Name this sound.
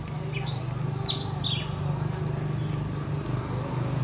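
wasp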